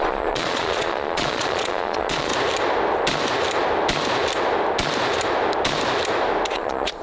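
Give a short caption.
Tokarev USA TX3 pump-action 12-gauge shotgun firing birdshot in rapid fire.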